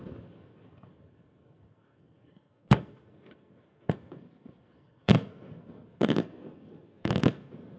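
Aerial firework shells bursting in a fireworks display. The tail of a burst fades at the start, then from about two and a half seconds in comes a string of sharp bangs roughly a second apart, some in quick pairs, each trailing off into a short echo and crackle.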